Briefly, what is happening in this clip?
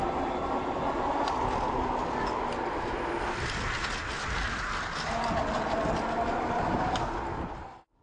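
Wind buffeting the microphone and tyre noise from a Himiway electric bike riding along a paved road. Over the rumble runs the hub motor's whine, which rises and falls in pitch as the speed changes.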